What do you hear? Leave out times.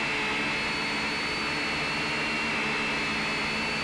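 Syma X5C quadcopter's four small brushed motors and propellers whining steadily, heard up close through its own onboard camera, the pitch wavering slightly as it manoeuvres.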